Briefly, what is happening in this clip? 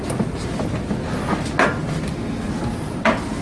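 Mannequin torso being fitted onto its hip section, the hard shell parts knocking and clicking together.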